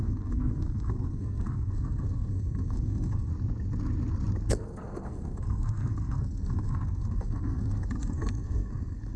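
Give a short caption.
Steady low rumble of wind and rough riding on a camera carried on a cyclocross bike racing over a bumpy grass course.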